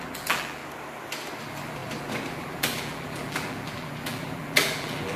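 A few sharp, irregular clicks and taps from hands and tools working wiring and circuit breakers at an electrical distribution board, over a steady low hum.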